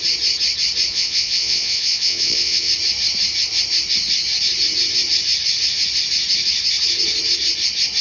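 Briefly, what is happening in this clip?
Cicadas singing in chorus: a steady, high, pulsing buzz that keeps up without a break.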